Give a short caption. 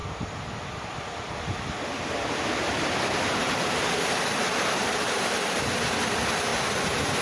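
PKP Intercity EP07 electric locomotive hauling a passenger train past at speed.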